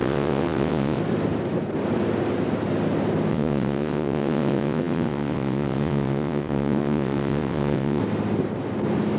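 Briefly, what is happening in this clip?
Wind buffeting the microphone over rushing water, with a steady low engine hum, as heard on the deck of a boat under way.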